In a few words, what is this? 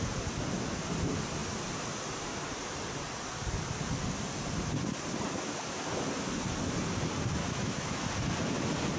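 wind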